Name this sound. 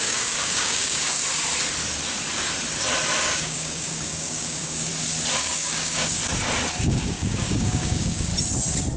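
hose nozzle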